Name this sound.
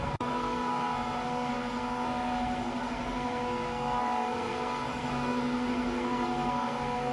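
train engine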